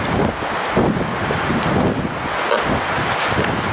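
Wind buffeting the microphone, a steady rushing rumble, with one short sharp sound about three-quarters of the way through.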